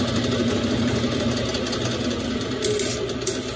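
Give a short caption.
Metal lathe running with its cutting tool taking a turning cut along a metal bar, a steady machining noise.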